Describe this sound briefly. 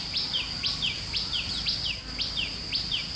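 Forest ambience.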